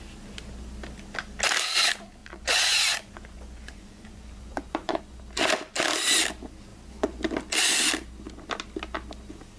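A handheld power tool spins in short bursts, about five of them, each around half a second long, backing out the 10 mm bolts of a Honda D16 engine's upper timing belt cover. Light clicks of metal parts being handled come between the bursts.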